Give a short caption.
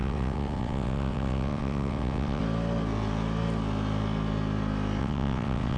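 Tracked Can-Am ATV engine held at high, steady revs while churning through deep snow.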